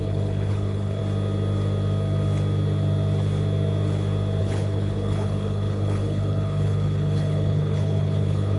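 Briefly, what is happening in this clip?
Steady low electric motor hum with a few constant higher tones.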